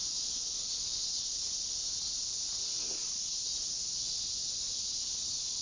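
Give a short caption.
Steady, high-pitched drone of insects, unbroken throughout.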